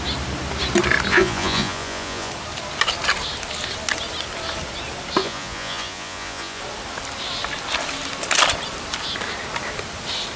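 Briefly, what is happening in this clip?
Hard, dry cracked mud being pried up and broken apart by hand: scattered sharp knocks and cracks as clods snap and drop.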